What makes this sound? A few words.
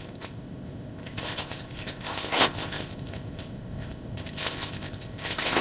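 card pack wrapper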